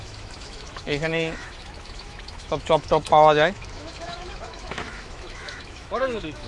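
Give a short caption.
Voices speaking in a few short phrases over a steady background hiss.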